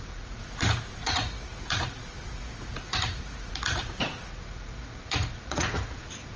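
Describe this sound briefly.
Computer keyboard keys pressed in scattered, irregular strokes, some single and some in quick clusters of two or three, over a steady low hum.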